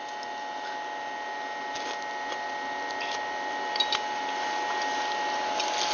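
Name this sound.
cutlery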